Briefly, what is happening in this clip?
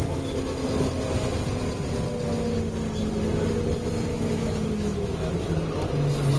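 Volvo Olympian double-decker bus's engine running while under way, heard from the upper deck.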